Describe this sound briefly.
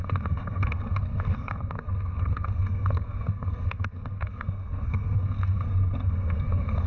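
Mountain bike ridden over a rough dirt trail, heard through a camera mounted on its handlebar: a steady low rumble and wind noise on the microphone, with constant rattling and small knocks from the bumps.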